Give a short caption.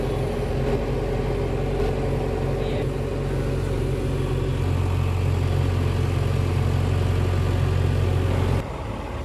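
JCB 3DX backhoe loader's diesel engine running steadily as the machine drives, a low, even hum.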